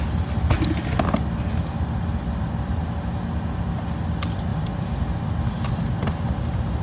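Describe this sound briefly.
Steady low hum and rumble.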